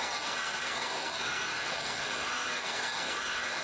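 Electric heat gun running steadily, a constant blowing hiss with a faint high whine, as it blows hot air onto flexible window flashing tape to warm the adhesive in the cold.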